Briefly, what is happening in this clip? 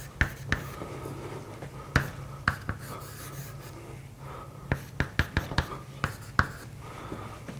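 Chalk writing on a blackboard: quick clusters of sharp taps and short scratches as symbols are written, with brief pauses between them. A low steady hum runs underneath.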